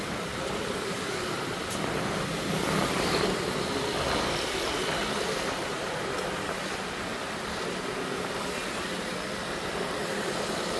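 Motor scooter engines running steadily amid street traffic, heard from a moving motorbike in the flow of traffic. The level is even throughout.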